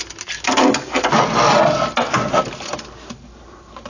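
A steel tape measure is pulled out and handled, giving a run of clicks and rattling that dies away about three seconds in.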